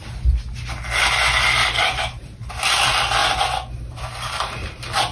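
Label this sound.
hairbrush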